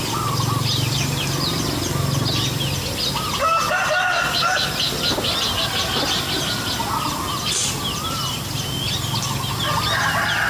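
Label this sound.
rooster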